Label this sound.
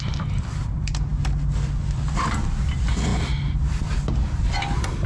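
hand tools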